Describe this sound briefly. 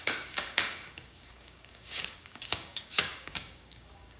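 A deck of oracle cards being shuffled by hand: quick, crisp card snaps and slaps in short irregular bursts.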